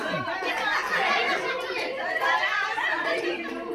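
Several women talking over one another at once: a chatter of overlapping voices.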